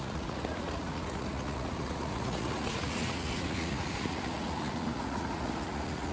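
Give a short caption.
Steady rain falling on a city street, with traffic going by on the wet road.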